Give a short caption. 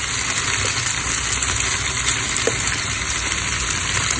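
Pork pieces and beef steaks frying in oil in a nonstick pan: a steady sizzling hiss, with a few sharp clicks scattered through it.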